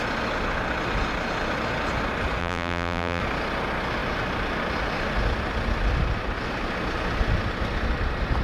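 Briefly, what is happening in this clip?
Volvo FM concrete mixer trucks driving past one after another, their diesel engines running with a steady rumble.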